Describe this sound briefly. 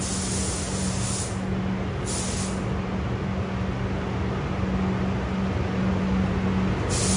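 Compressed-air paint spray gun hissing steadily as it lays a coat of paint.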